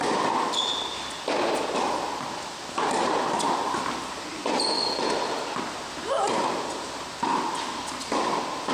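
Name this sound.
tennis ball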